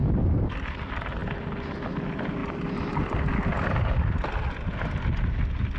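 Wind buffeting the microphone of a camera on a downhill mountain bike, with the tyres crunching and rattling over a loose gravel trail. About half a second in, the low rumble of the wind gives way to a brighter, crackling gravel noise.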